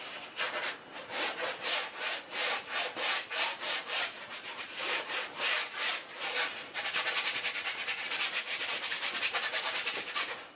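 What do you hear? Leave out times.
Stiff bristle brush scrubbing oil paint onto a stretched canvas.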